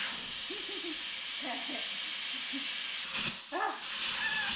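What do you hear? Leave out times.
Air hissing steadily out of a car tyre through its open valve stem, the valve core removed to deflate it.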